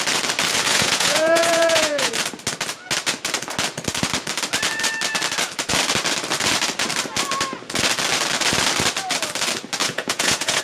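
Fountain firework spraying sparks with a dense, rapid crackle of small pops. A short cry from a voice comes about a second in.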